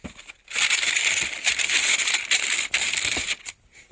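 Tissue wrapping paper in a sneaker box crinkling and rustling as it is handled, a dense crackle starting just under a second in and stopping shortly before the end.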